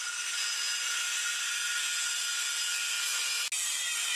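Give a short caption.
Angle grinder with a thin cut-off disc cutting through a steel box of 3/16-inch flat bar, a steady high-pitched grinding whine of the disc in the metal.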